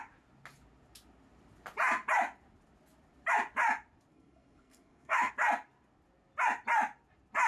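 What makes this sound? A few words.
dog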